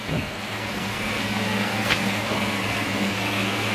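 A steady low machine hum with an even hiss over it, like a fan or other running appliance in the room.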